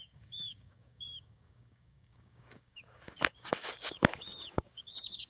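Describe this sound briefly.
Baby chicks peeping in short, high chirps.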